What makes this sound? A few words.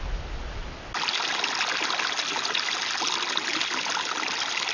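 stream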